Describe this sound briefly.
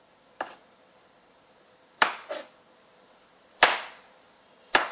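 Kitchen knife chopping tomato on a plastic cutting board.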